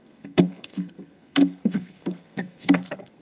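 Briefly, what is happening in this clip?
A hand adze chopping into the charred interior of a pine log, chipping out burned wood to hollow a dugout canoe.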